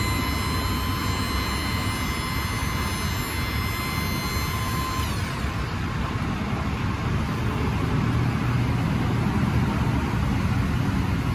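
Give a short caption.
Ford 6.7L Power Stroke turbo-diesel idling steadily.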